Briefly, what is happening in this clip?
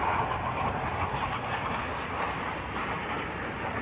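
Steady rushing noise of a Su-25 attack jet's twin turbojet engines as the jet flies low past.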